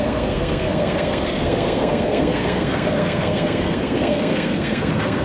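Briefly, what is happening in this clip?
Freight train cars rolling past close by: a steady, loud rumble and clatter of steel wheels on the rails.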